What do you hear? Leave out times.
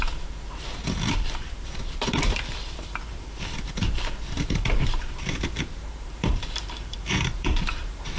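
Flexcut roughing knife paring lime wood (basswood) by hand: many short slicing cuts at an irregular pace, some in quick runs, with gaps between them.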